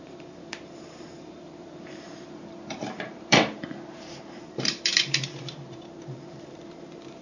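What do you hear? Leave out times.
Light clicks and snaps of small hand tools and thin wooden skewer sticks being handled at a work table.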